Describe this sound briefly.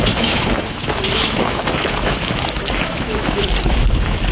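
Footsteps of several people walking briskly on a dirt and gravel road, a busy run of crunching steps.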